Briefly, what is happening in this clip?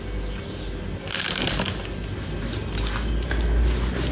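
Pizza-cutter wheel rolling through puff pastry on parchment paper: scattered soft clicks and crinkles.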